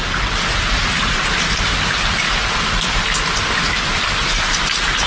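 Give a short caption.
Steady spring rain falling, an even hiss sprinkled with many separate drop ticks.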